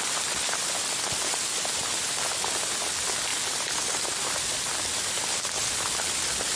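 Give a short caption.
Steady rain falling: an even hiss with many small, scattered drop ticks.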